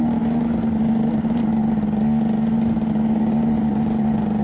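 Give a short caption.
KTM Freeride 250 dirt bike engine running at a steady, even pitch.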